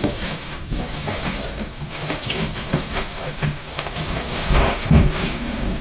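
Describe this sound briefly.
Cardboard box rustling and scraping as a heavy boxed air fryer is worked out of it by hand.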